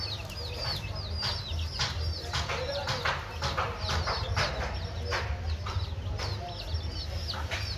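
A brood of baby chickens peeping constantly, many quick high chirps that each drop in pitch, with irregular sharp taps from chicks pecking at a plastic feed tray.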